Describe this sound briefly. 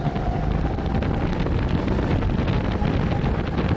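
Go-kart engine running hard around an indoor track, heard from on board.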